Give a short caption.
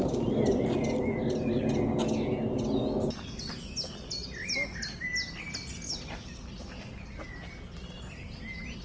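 Small songbirds chirping and singing in repeated short, high phrases.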